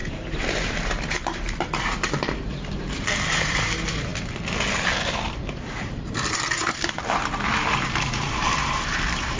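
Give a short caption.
Dry cat kibble poured from a plastic bottle, rattling into plastic plates in several bursts with scattered sharp clicks.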